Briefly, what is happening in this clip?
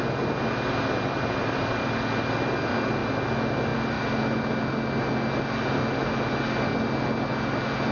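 Phoenix 2000 RC motor glider in flight, heard from on the airframe: its electric motor and propeller running at a steady throttle with a faint high whine over a low drone, mixed with airflow rushing past.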